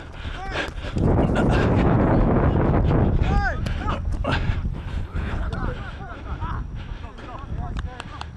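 Wind and movement rumble on a head-worn action camera's microphone, loudest from about one and a half to four and a half seconds in, with knocks of footfalls on grass. Players shout in the distance throughout.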